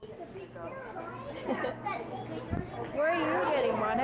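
Children's high-pitched voices with other indistinct talk, growing louder in the last second or so.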